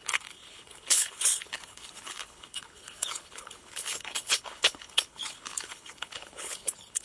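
Crab shells being cracked and crunched by hand and mouth while eating crab curry: short, sharp, irregular crackles and snaps.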